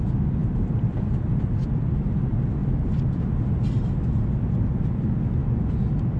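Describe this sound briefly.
Steady low rumble of an Airbus A380's cabin in flight, with a few faint paper crinkles from an airsickness bag being handled.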